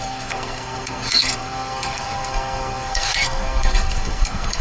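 Steel screwdriver scraping and clicking inside a spark plug tube of a Nissan four-cylinder engine, prying at a stuck rubber spark plug boot. There are a few light clicks, with two sharper scrapes about a second in and about three seconds in, over a faint steady hum.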